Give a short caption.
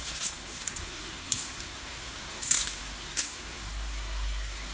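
Coins dropped into a disposable plastic cup, clinking.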